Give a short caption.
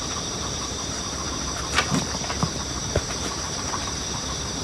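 Chihuahua sniffing rapidly through a felt snuffle mat for hidden kibble: faint, irregular runs of short snuffs and small clicks, over a steady thin high tone.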